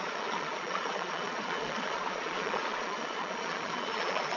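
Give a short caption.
Fast, muddy river flowing steadily past the bank, a continuous rushing wash of water, with faint steady high-pitched tones above it and a few faint clicks.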